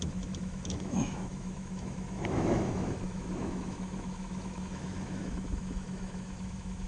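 Steady low motor hum from the jon boat, with light clicks and a brief rustle about two seconds in from handling a freshly caught crappie and its jig.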